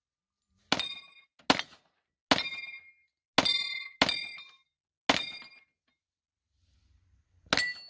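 Seven pistol shots fired at an uneven pace, a long gap before the last one. Most are followed by the brief metallic ring of a steel plate target being hit.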